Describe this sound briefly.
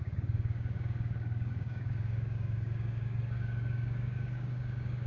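Off-road vehicle engine running steadily at trail speed, heard from on board the machine.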